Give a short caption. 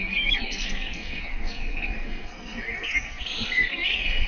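Many small birds chirping and twittering.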